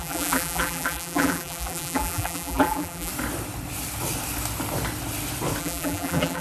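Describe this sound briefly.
Chopped spinach sizzling in hot oil and chickpea-flour paste in a stainless steel kadai, with a wooden spatula stirring and scraping against the pan in many short strokes.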